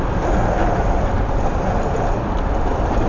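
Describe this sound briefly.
Steady wind noise on the microphone and a low rumble from riding a Burromax electric mini bike.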